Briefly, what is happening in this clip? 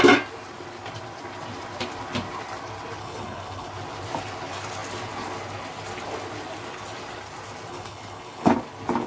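Spiced cauliflower florets sizzling loudly in hot oil in a frying pan.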